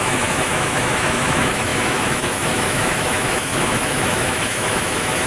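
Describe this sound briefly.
Fiber laser cutting machine cutting sheet metal: a steady rushing hiss with a faint hum beneath it.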